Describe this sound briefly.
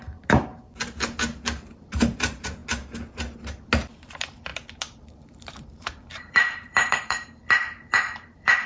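Kitchen knife chopping food on a wooden cutting board.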